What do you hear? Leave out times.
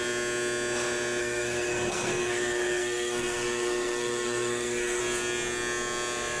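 A steady buzzing hum made of several fixed tones.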